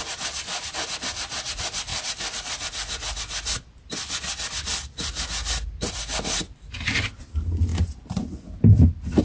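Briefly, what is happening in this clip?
A wooden-backed bristle brush scrubbing quickly back and forth across the page edges of old paperback books, brushing off dust, in fast even strokes broken by short pauses.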